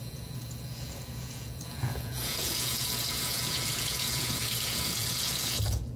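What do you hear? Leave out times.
Bathroom sink tap running.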